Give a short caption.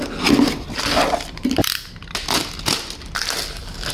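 Cardboard box and paper wrapping being opened and crinkled as a new fuel filter is unpacked.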